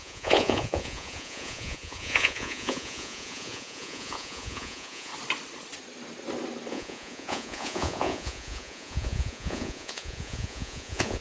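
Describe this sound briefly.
Rustling and scattered light knocks as long green bamboo poles are dragged and laid down on dry leaf litter, with footsteps.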